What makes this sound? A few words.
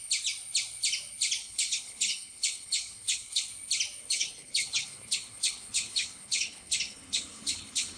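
squirrel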